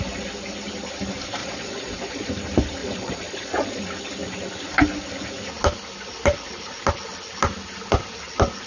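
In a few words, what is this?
knocking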